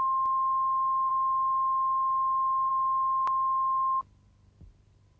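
Broadcast line-up tone accompanying colour bars: a single steady 1 kHz pitch held for about four seconds, then cutting off abruptly, leaving faint hiss and hum.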